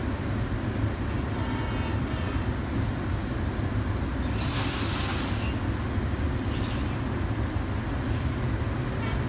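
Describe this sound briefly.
Bangladesh Railway intercity passenger coaches rolling past on the track, a steady deep rumble throughout.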